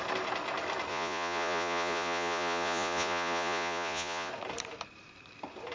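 Electric sewing machine running steadily as it stitches a seam through pinned layers of fabric, stopping about four and a half seconds in.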